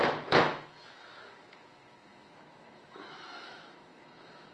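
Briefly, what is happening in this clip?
Rough scraping and handling noises as a small tool works epoxy and cotton flock into the foam of a composite rudder half.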